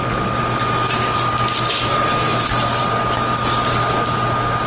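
A few faint clicks and taps as a block of 18650 cells in black plastic cell holders is set on top of another and the plywood spacer strips between them are adjusted by hand, over a steady faint hum.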